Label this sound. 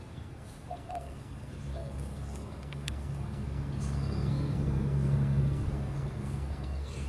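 birds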